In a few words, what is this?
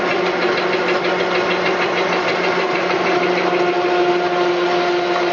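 lathe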